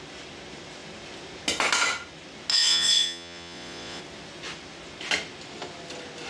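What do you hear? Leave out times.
Heavy metal drill press vises clanking as they are lifted off and set onto the metal drill press table.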